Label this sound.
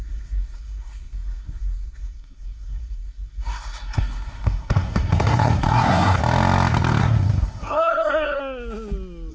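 motorcycle engine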